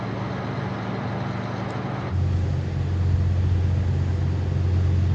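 Steady low engine hum with a background hiss. A little over two seconds in the sound changes abruptly: the hiss drops and the hum gets stronger.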